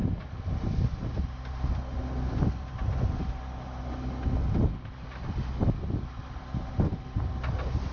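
A sailboat's inboard diesel engine runs steadily while motoring into a head sea, under repeated gusts of wind buffeting the microphone and waves slapping the hull.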